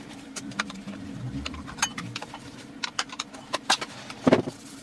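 Light metallic clicks, taps and scrapes of a steel screwdriver against a 3.5-inch hard drive's metal casing as the drive is turned over and pried at, with one slightly louder knock near the end.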